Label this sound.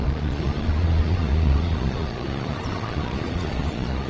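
crow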